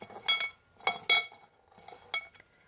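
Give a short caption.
Metal spoon clinking against a ceramic dish of breadcrumbs as it is stirred.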